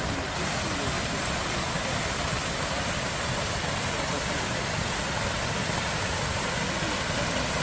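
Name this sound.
fountain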